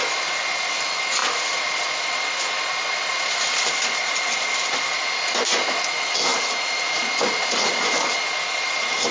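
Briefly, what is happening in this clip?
Metal clinking and knocking as scrap steel is dropped and tamped into a square steel tube canister.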